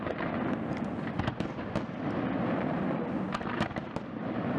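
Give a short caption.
Aerial fireworks display.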